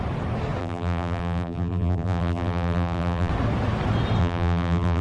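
Sea surf washing steadily onto a sandy beach, with wind rumbling on the microphone.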